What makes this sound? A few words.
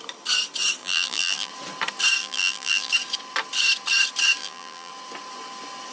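bandsaw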